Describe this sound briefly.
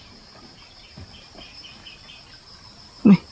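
Steady high insect chirring, with faint small ticks of stones being handled in shallow water.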